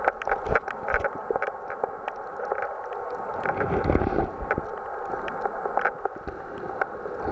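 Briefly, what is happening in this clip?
Muffled underwater sound picked up by a camera submerged in a shallow tide pool.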